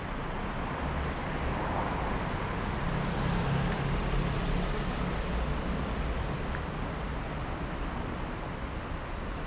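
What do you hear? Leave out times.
Road traffic on a busy city street.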